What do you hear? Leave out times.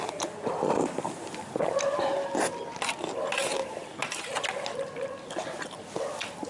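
Eating sounds: a metal spoon clinking and scraping against a stainless steel tray of spicy broth, with slurping of the broth from the spoon.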